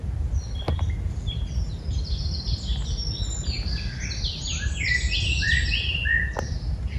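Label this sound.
songbird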